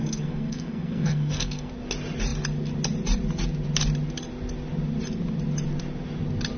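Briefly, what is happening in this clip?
Metal vegetable peeler scraping strips of skin off a raw potato.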